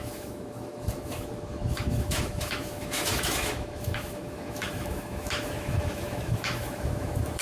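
Kitchen knife slicing a cucumber on a chopping board: irregular sharp taps of the blade striking the board, a few a second.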